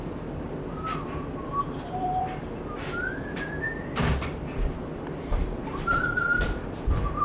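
A few short whistled notes at scattered pitches, one gliding upward in the middle, among several sharp clicks and knocks; the loudest knock comes about halfway through.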